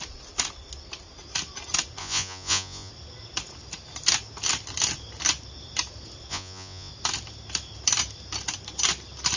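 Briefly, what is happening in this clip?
A machete chopping and knocking at bamboo.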